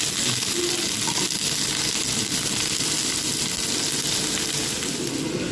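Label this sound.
frying pan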